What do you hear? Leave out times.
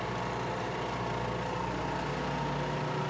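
Massey Ferguson 3095 tractor's diesel engine running steadily under load while pulling a four-bottom plough, heard from inside the cab.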